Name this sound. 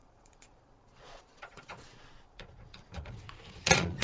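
cordless drill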